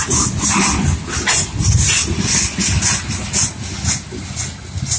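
Freight train's grain hopper cars rolling past close by: a low rumble with many short, irregular high squeals from the wheels on the rails.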